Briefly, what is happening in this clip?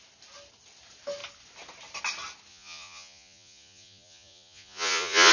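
Metal pots, bowls and plates clinking and clattering against each other as they are handled and washed, with a brief ring after some knocks.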